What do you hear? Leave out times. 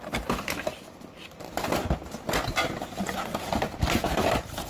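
Packaging crinkling, with irregular light knocks and clicks as board-game components are handled and packed back into their box.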